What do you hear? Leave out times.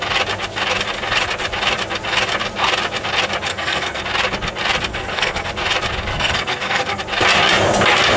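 Continuous rubbing and scraping from mortar and brick work.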